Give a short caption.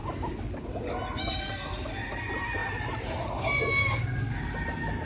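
Ayam Cemani chickens: roosters crowing several times over hens clucking.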